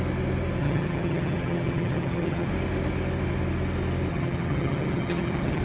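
Loader's engine running steadily at a constant speed while its bucket is tipped to dump a load.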